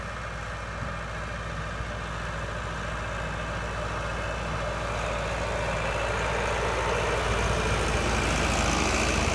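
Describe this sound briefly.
Massey Ferguson 390 tractor's four-cylinder diesel engine running steadily as it pulls a round baler through a hay windrow, the baler rattling as it works.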